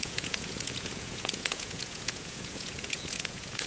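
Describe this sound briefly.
Wood campfire crackling, with scattered sharp pops from the burning logs, faint and fading out gradually.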